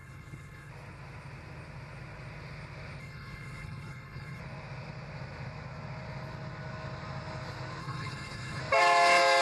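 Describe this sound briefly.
Freight train approaching, its low rumble building steadily louder.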